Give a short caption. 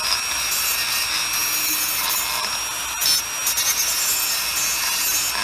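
Handheld rotary tool running at high speed with a steady high whine, its bit grinding against the cut edge of a glass bottle neck to smooth it into a bottleneck slide.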